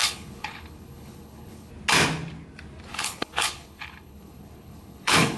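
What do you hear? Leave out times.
Manual spring-powered toy Glock 18 BB pistol with a silencer being cocked and fired.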